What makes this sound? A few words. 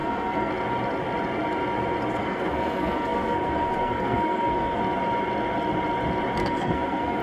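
propane forge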